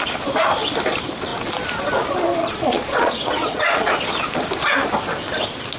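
Dried leaf wrapper of a sticky-rice parcel crackling and rustling as small hands pull it apart, in a few sharp crinkles.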